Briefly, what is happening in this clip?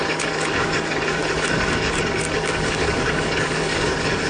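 A motor running steadily: an even hum with a constant low drone.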